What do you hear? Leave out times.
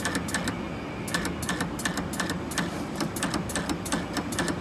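CNC oscillating-knife leather cutter at work: rapid, irregular clicking and tapping from the tool head over a steady machine hum.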